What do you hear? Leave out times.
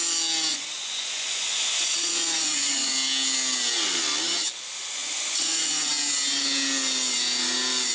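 Makita angle grinder with a thin cut-off wheel cutting steel plate: a loud hissing grind over the motor's whine. The whine sags in pitch as the wheel bites and rises again, and the cut eases off briefly a few times.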